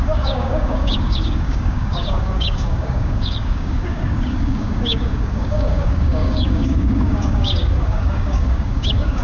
Mariánské Radčice, Tschechische Republik - Village fair from outside the village
Village fair from outside the village.